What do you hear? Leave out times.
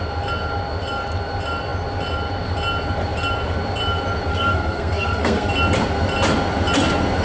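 EMD DDM45 diesel locomotives rumbling slowly toward and past.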